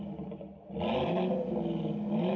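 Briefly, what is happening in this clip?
Chevrolet Silverado V8 through an AWE catback exhaust with quad tips, revved repeatedly with the pitch rising and falling.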